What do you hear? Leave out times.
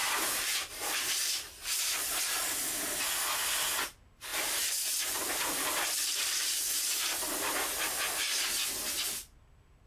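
Compressed-air blow gun on a coiled air hose, hissing in about twenty bursts while blowing dust out of a desktop computer case.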